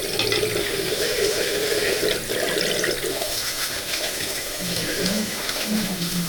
Ascolto il tuo cuore, città. I listen to your heart, city. Chapter CXIII - December afternoon at Valentino park in the time of COVID19: soundwalk
"December afternoon at Valentino park in the time of COVID19": soundwalk
Chapter CXLVIII of Ascolto il tuo cuore, città. I listen to your heart, city
Thursday, December 17th 2020. San Salvario district Turin, to Valentino, walking in the Valentino Park, Turin, about six weeks of new restrictive disposition due to the epidemic of COVID19.
Start at 1:45 p.m. end at 2:36 p.m. duration of recording 50’48”
The entire path is associated with a synchronized GPS track recorded in the (kmz, kml, gpx) files downloadable here:
Piemonte, Italia, 17 December 2020